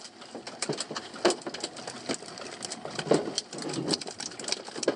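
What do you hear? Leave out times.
Irregular knocks and taps of fishing tackle and fish being handled aboard a small open boat.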